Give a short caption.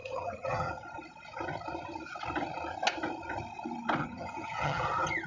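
JCB 3DX backhoe loader's diesel engine running under load as the backhoe digs and lifts soil, with a few sharp knocks from the bucket and arm.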